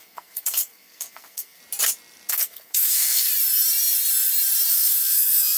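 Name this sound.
angle grinder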